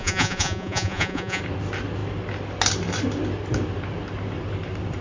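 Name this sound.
headlight housing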